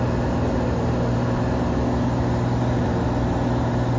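Cessna floatplane's engine and propeller running steadily at constant pitch in flight, heard from inside the cabin.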